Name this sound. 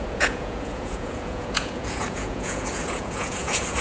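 mixing stick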